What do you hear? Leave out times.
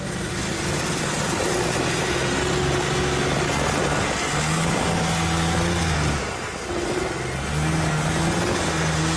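Vintage John Deere snowmobile's two-stroke engine revving up and down over and over as it ploughs through deep powder, under a loud rushing hiss of wind and snow.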